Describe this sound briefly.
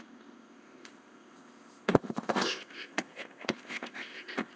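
Phone being handled close to its microphone.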